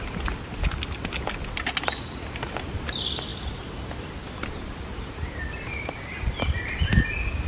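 Small birds singing in short warbling phrases and high chirps, with a run of sharp cracks and clicks of footsteps on dry sticks and logs about half a second in, and low thumps of footsteps and handling throughout.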